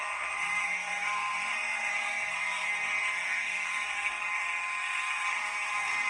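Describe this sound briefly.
Faraday 6226-HS mechanical vibrating fire alarm horn, a Harrington-rebranded horn strobe, sounding a continuous loud buzz. It is running off a battery, which the owner thinks keeps it from sounding as clean as usual.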